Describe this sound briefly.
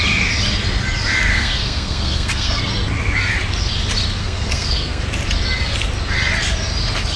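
Birds calling in short, high calls repeated at irregular intervals, over a steady low rumble of outdoor ambience.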